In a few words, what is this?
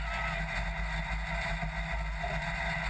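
dune buggy engine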